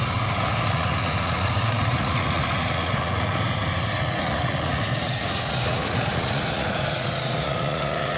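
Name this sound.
combine harvester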